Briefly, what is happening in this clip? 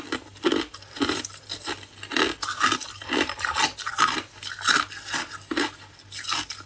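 Hard, clear ice cubes crunched between the teeth, close to the microphone.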